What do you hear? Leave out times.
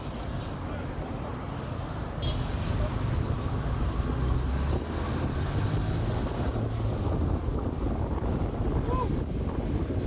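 A vehicle engine runs close by amid street traffic, a steady low hum.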